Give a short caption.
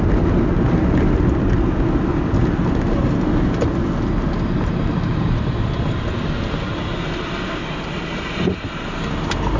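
Steady road and engine noise heard from inside a moving car.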